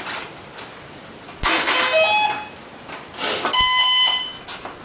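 An electric RC model's speed controller sounding its power-up tones through the motor as the flight battery is connected. A click is followed by a short run of beeps that step in pitch, then about two seconds later a second click and a louder steady beep.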